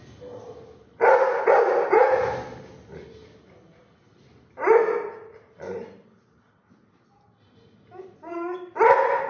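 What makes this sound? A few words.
dog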